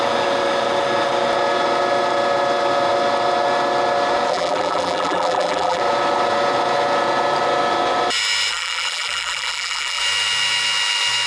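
Bosch Universal Plus stand mixer's motor running steadily at low speed, its wire whisks turning in the steel bowl, with a steady whine. About two-thirds of the way through, the sound abruptly drops to a quieter, higher-pitched whine.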